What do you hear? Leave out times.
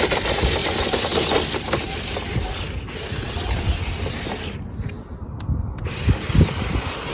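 Remote-control model Toyota Land Cruiser truck driving over loose sand: a gritty, crackling noise full of small clicks.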